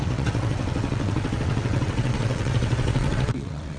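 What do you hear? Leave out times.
A boat engine running with a low hum and a rapid, even beat.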